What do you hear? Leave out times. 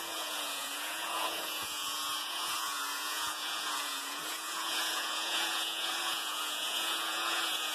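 Angle grinder with an abrasive sanding disc running steadily while sanding wood, its motor whine wavering slightly up and down as the disc is pressed and moved over the surface.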